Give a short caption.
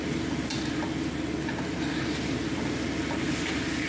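Wet noodles sizzling as a metal spatula stirs and tosses them in a wok, with irregular scrapes and clicks of the spatula against the pan. A steady low hum runs underneath.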